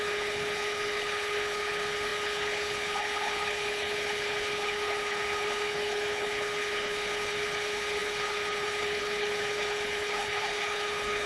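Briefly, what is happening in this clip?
The router spindle of a Yeti Smartbench CNC runs with a steady high whine and hiss as its V-bit carves lettering into vinyl-wrapped MDF.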